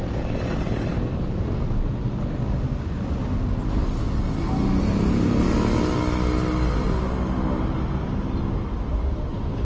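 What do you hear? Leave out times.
Street traffic: a steady low rumble of road noise.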